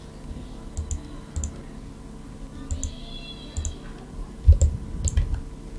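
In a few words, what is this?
computer mouse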